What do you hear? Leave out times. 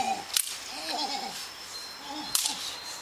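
Sharp cracks of a decoy's agitation stick during Belgian Malinois bite work, about seven or eight at uneven intervals, mixed with loud shouts from the decoy.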